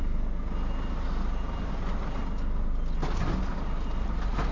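Heavy truck engine running steadily, with a faint high beeping in the first half and several knocks and rattles in the second half.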